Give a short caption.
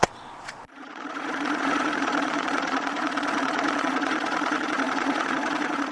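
A sharp click.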